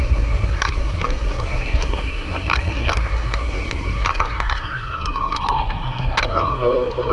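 Electric motor and propeller of the Synchronus Goat electric trike, a steady high whine that falls smoothly in pitch from about four and a half seconds in as the motor spins down after the flight. Underneath run a low rumble and scattered sharp clicks.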